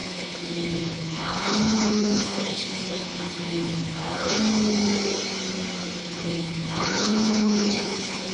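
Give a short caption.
RP3 dynamic rowing machine's air-braked flywheel whirring under a steady rowing rhythm: with each drive a loud whoosh and a quick rise in pitch.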